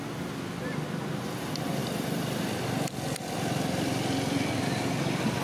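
Steady low outdoor rumble that grows a little louder about one and a half seconds in, with two sharp clicks in quick succession near the middle.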